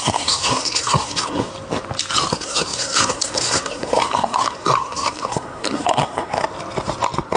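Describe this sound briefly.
Freezer frost being bitten and chewed, close-miked: a steady run of rapid, crisp crunches from the mouth.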